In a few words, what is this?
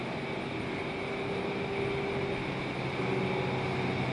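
ventilation fan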